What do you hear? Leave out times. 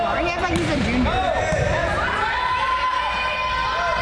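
Volleyball rally in a large gym: many players' and spectators' voices calling and shouting over one another, with a few sharp smacks of the ball being hit or striking the floor.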